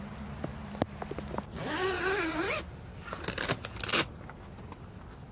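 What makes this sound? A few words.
zipper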